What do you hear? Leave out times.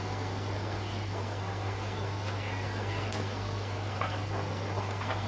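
Steady low hum under a hiss, with a few faint short falling chirps and a couple of soft clicks.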